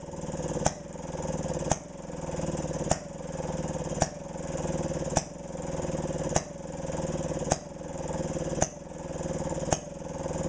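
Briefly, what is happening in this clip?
1928 Maytag Model 92 twin-cylinder two-stroke engine starting up and running steadily.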